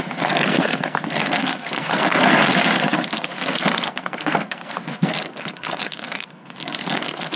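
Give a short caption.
Crinkling, rustling and crackling of a brown paper mailer being torn open and handled, in irregular loud bursts.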